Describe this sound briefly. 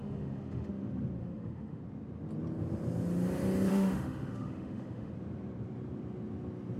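BMW G80 M3's S58 twin-turbo straight-six breathing through a Fi Exhaust valvetronic catback with its valves open, heard from inside the cabin under light acceleration. The engine note rises several times, and each rise is cut off by a short burst of noise before the pitch drops back.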